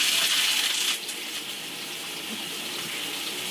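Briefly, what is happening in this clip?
Corn kernels frying in oil in a steel wok, hissing and sizzling.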